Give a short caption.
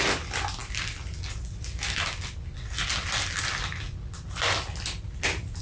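Plastic meat packaging being cut open with a knife and pulled off a raw brisket: irregular crinkling and rustling of the plastic.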